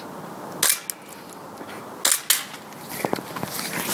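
Gas blowback airsoft pistol firing two shots about a second and a half apart, each a sharp pop followed by a fainter click. A few light handling clicks near the end.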